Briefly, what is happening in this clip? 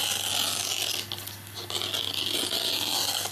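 A sticky retail security-seal sticker being peeled off a cardboard box.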